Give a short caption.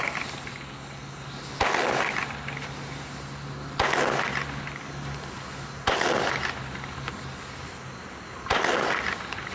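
Dominator "Desert At Night" firework.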